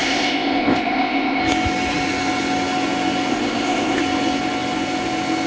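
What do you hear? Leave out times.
Creality Ender 3D printer running mid-print: a steady whir of its cooling fans and motors, with a few constant tones.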